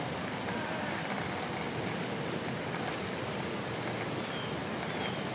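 Steady outdoor background noise: an even rushing wash with no distinct events, touched by faint high ticks.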